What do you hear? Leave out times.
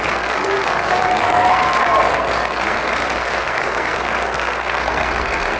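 Audience applause in a large banquet hall, breaking out for an award winner's announcement.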